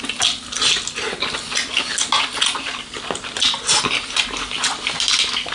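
Cooked king crab being picked apart and eaten by hand: scattered small clicks and crackles of shell and meat, with mouth sounds of eating.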